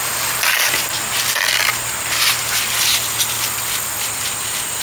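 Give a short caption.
A steady insect chorus with a constant high whine throughout.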